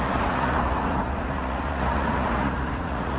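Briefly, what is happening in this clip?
Steady road traffic noise from a busy city street, a constant wash of passing cars.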